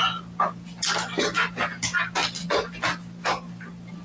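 A person panting, with quick heavy breaths about three a second that stop shortly before the end, over a faint steady electrical hum.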